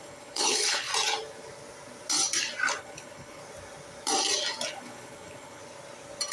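A slotted metal spoon stirring and scraping chunks of mutton and onion around a metal karahi, in separate scraping strokes about every two seconds.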